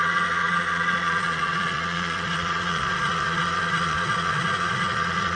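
PC cooling fan running with a steady high-pitched whine over its hum: the noise of a fan's sleeve bearing that needs lubricating.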